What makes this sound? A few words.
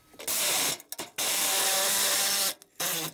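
power tool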